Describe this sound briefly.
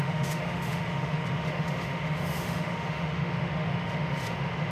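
Steady low hum in the room throughout, with a few soft paper rustles as coloring book pages are turned.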